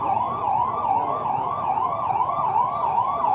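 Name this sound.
siren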